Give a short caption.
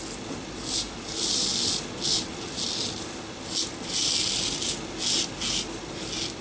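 Gillette Tech double-edge safety razor with a Gillette 7 o'clock blade cutting through lathered beard stubble: a series of short, raspy scraping strokes.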